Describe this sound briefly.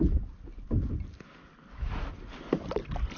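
Water splashing and scattered knocks and clicks against a plastic kayak hull and gear as a small snapper is lifted out of the water beside the kayak.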